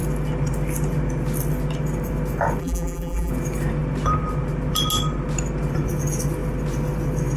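A soft toothbrush scrubbing inside the probe well of a Bluelab pH pen, giving faint small scratches and plastic ticks. There is one sharper clink about two and a half seconds in and a few lighter ticks a couple of seconds later.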